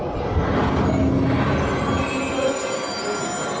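ART Engineering family launch coaster train rolling along its steel track through the station, a steady rumble and rattle of the wheels with a faint high squeal in the second half.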